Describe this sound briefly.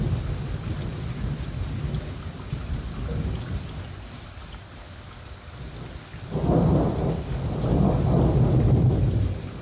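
Thunder rumbling low and long and slowly fading.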